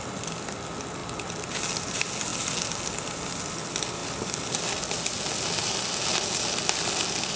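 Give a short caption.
Beef sizzling and crackling on a charcoal grill, with a steady hiss and many small pops.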